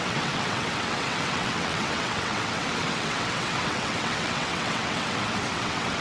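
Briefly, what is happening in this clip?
River rapids: fast water rushing over rocks, a steady even noise.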